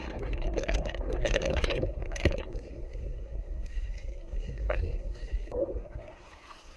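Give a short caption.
Fast creek current churning and bubbling around a submerged action camera.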